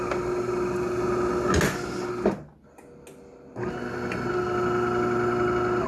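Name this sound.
coffee machine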